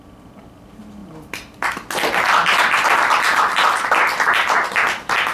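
Audience applauding, the clapping breaking out about one and a half seconds in and dying away shortly before the end.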